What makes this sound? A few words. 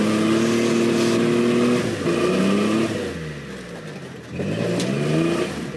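truck engine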